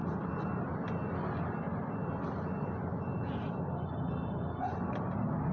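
Steady engine and road noise inside a Transjakarta city bus while it is under way.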